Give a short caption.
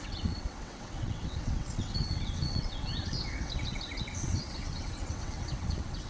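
Several birds chirping and calling, with a few runs of rapid, evenly repeated high notes, over a steady low rumble.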